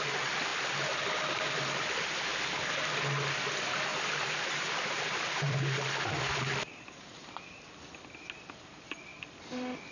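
Steady rush of a flowing river stream, cutting off suddenly about six and a half seconds in to a much quieter background with a few sharp clicks.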